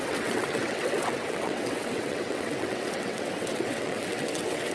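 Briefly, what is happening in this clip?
Fast-flowing river current rushing steadily past the bank, with a few faint clicks.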